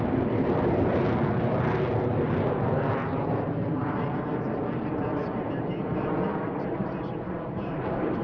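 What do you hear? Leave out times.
Continuous noise from F-5N Tiger II fighter jets, whose twin turbojets rise and fall as the jets fly overhead.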